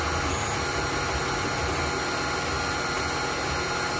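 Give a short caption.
Anycubic i3 Mega 3D printer printing its first layer: stepper motors and cooling fans give a steady whine made of many held tones as the print head moves.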